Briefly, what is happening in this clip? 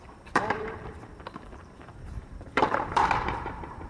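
Frontenis rally.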